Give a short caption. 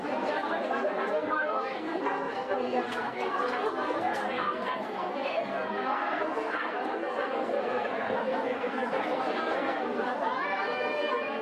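Many people talking at once: steady crowd chatter in a large hall, with no single clear voice.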